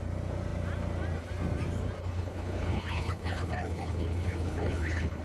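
Small motorcycle engine running steadily, heard from on the bike, with brief shouts of voices in the middle and near the end.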